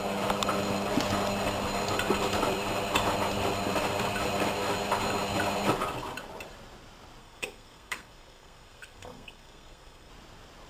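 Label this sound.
washing machine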